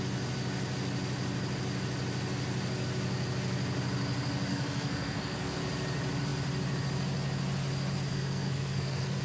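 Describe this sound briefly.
Mitsubishi S16R V16 diesel engine of a 2000 kVA generator set running steadily at constant speed on a test run, a deep, even drone without changes in pitch.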